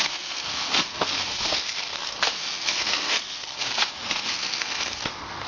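Clear plastic wrapping crinkling and rustling as a wrapped handbag is handled and pulled out of its film, with irregular sharp crackles throughout.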